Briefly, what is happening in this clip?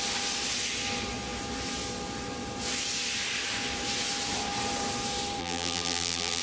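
Omax 60120 abrasive waterjet cutter: a steady machine hum with several steady tones.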